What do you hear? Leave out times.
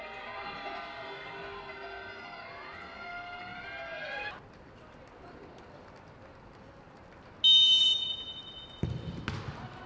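Football match sound from pitch level: players' shouts and calls carrying across the pitch.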